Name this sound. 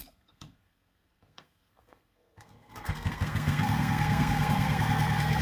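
sewing machine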